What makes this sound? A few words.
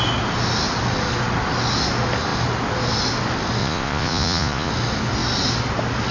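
insect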